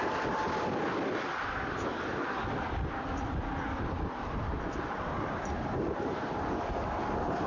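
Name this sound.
jet engine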